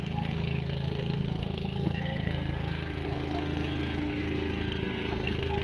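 Small boat engine of a motorized outrigger fishing boat running steadily, with a second, higher engine note joining about two and a half seconds in.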